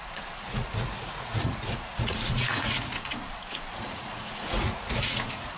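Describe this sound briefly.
A blade cutting a paper sanding disc down to size, in irregular scraping strokes, with light knocks from handling the disc and backing pad on the bench.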